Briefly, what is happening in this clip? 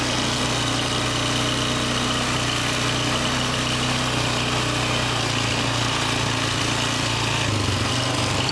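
ATV engine running steadily while riding along.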